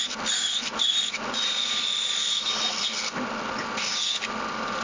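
Bandsaw cutting through a stack of plywood: a steady high whine over a hiss of cutting, breaking off briefly several times.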